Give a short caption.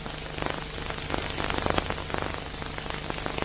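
Steady crackle and hiss of an old silent-film transfer with no score: irregular clicks over even noise, with a low steady hum underneath.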